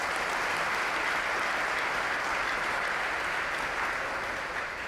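Audience applauding steadily, beginning to die down near the end.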